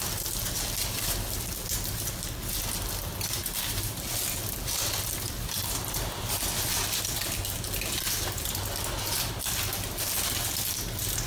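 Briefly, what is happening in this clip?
Aluminium foil crinkling and crackling under the fingers as hands press and rub a crumpled foil mask, in many small irregular crackles.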